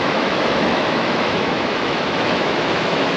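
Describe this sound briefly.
Ocean surf washing steadily against a rocky shore.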